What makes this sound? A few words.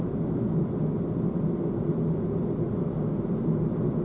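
car interior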